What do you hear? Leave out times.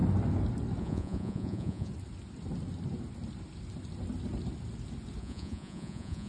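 Steady rain falling with thunder rumbling low.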